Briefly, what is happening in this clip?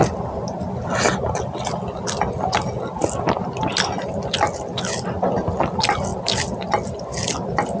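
Close-up eating sounds: wet squishing of rice and mutton curry kneaded by hand on a plate, with chewing and many small sharp mouth clicks and smacks.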